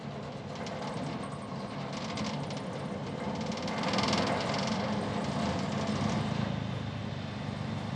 Sound effects > Other mechanisms, engines, machines
A branch being fed through a wood muncher after tree felling. Recorded on phone.